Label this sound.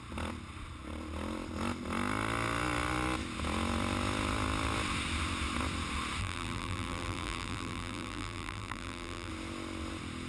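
ATV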